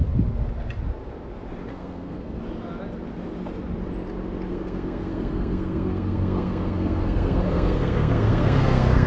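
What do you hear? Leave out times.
A motor vehicle passing along the street.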